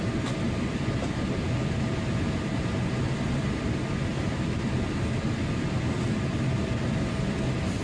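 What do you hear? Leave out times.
Steady cabin noise of a Boeing 787 in flight, heard inside the cabin at a window seat: an even rumble of engines and rushing air with a faint steady tone on top.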